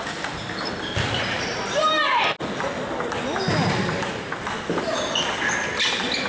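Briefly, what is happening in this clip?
Table tennis ball clicking off paddles and table in a rally, with shoes squeaking on the wooden gym floor, over a steady hubbub of voices and other matches echoing in a large hall.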